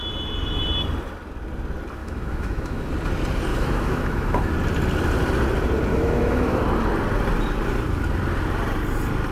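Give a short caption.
Motorcycle ride through road traffic: steady wind rush over the microphone and the engine running.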